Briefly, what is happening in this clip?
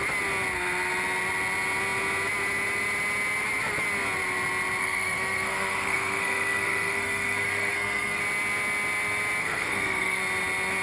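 Formula Predator single-seater race car engine heard from onboard, running hard at speed.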